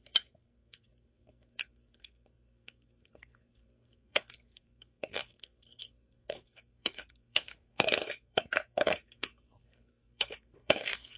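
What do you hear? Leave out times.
Eating green papaya salad with cockles.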